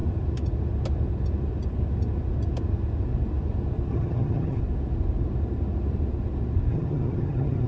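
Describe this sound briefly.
A car being driven along a city highway: a steady low rumble of tyres and engine.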